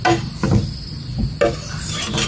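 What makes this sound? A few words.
animal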